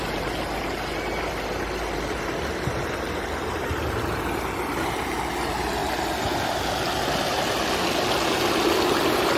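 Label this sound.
ambient noise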